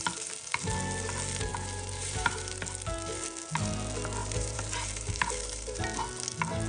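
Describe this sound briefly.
Olive oil sizzling in a hot stainless steel frying pan as sliced red chili fries in it. A wooden spoon stirs and scrapes across the pan, adding scattered light clicks.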